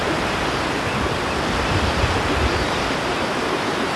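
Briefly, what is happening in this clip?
Ocean surf washing steadily onto a rocky shore, an even rushing noise, with wind rumbling on the microphone.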